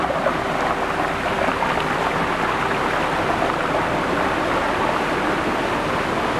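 Water pouring over a rock lip into a pool: a small waterfall cascade rushing steadily and loudly.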